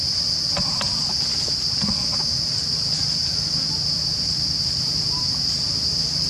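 Steady, high-pitched drone of an insect chorus, with a few faint clicks about half a second in.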